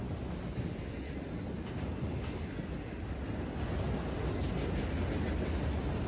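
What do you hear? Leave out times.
Autorack freight cars rolling past close by.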